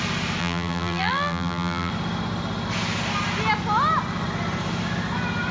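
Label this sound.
amusement ride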